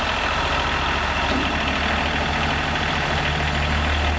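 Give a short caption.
Ford 1520 compact tractor's three-cylinder diesel engine running steadily as the tractor is driven.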